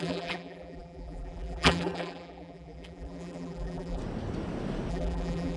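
Two shotgun shots about two seconds apart, the second louder, each trailing off in a short echo.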